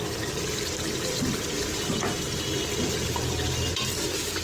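Wooden spoon stirring a thick beef curry in an aluminium pressure cooker, the curry sizzling steadily on the heat, with a couple of light taps of the spoon on the pot.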